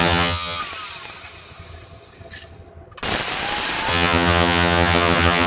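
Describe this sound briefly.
Angle grinder with a thin abrasive disc cutting into an old steel circular saw blade, a loud, dense, harsh grinding hiss.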